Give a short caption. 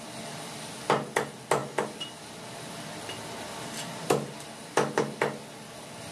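Meat cleaver chopping a dressed chicken into pieces on a wooden log chopping block: sharp chops in quick clusters of two to four, with short pauses between, about eleven in all.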